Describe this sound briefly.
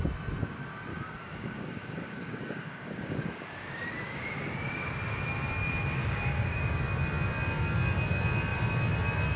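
Czech Airlines Airbus A319's turbofan engines spooling up for the take-off roll.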